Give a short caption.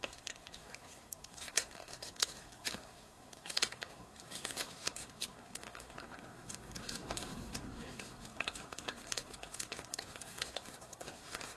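Sheet of origami paper being creased and folded by fingers: soft, scattered crinkles and small clicks as the paper is pinched and flattened into place.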